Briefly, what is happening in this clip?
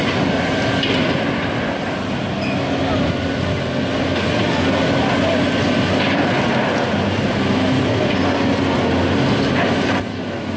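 Caterpillar 330D tracked excavator's diesel engine running steadily under working load, with a few sharp clanks of metal and rock as it digs.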